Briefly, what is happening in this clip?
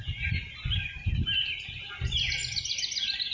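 Many birds calling and singing together, a dawn chorus, over a steady high tone.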